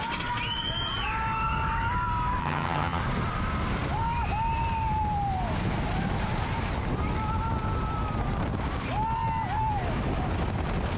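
Gold Striker wooden roller coaster train running on its wooden track, a steady rumbling clatter with wind on the microphone, and riders' voices calling out several times over it.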